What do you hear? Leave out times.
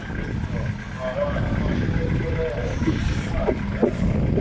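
Low, unsteady rumbling noise on a hand-held phone microphone as it is carried along, with a few faint, brief voices.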